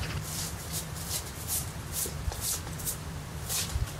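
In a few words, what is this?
broom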